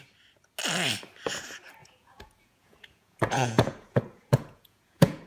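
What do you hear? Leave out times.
A baby laughing in several short, loud, breathy bursts, some sliding down in pitch.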